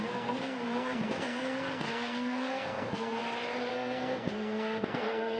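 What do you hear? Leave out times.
Rally cars on a tarmac stage, among them a Citroën DS3 and a Peugeot 207, passing one after another at full attack: loud engines revving hard, pitch climbing through the gears and dropping sharply on braking and downshifts.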